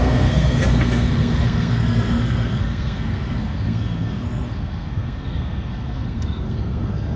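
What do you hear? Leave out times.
Street traffic passing through an intersection.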